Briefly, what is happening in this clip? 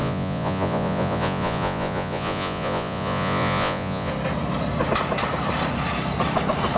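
An engine running steadily, with scattered sharp knocks heard over it.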